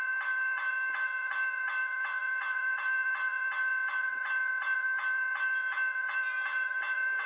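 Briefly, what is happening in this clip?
Level crossing warning bells ringing with a rapid, even beat.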